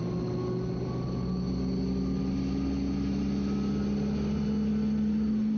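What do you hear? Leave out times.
Alexander Dennis Enviro 200 Dart bus heard from inside the saloon.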